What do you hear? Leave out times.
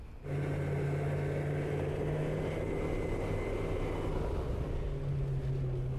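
Motorboat engine running steadily under way, over a broad rush of wind and water.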